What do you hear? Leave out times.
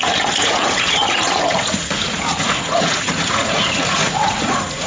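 Water sloshing and splashing as a plastic basket of cut long beans is swished by hand in a basin of water.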